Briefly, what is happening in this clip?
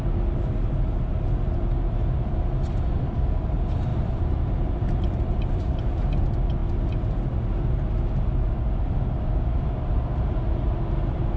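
Steady road and tyre noise with engine hum from a car cruising on the interstate, heard from inside the car.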